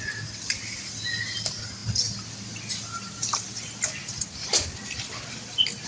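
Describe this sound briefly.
Outdoor ambience: scattered sharp clicks and ticks.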